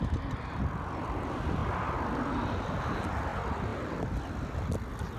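A vehicle passing by: a rushing sound that swells for a couple of seconds and then fades, over a steady low rumble of wind and handling noise on a phone microphone.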